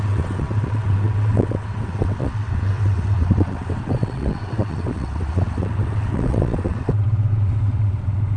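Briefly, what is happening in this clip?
Diesel engine of heavy earthmoving machinery running steadily.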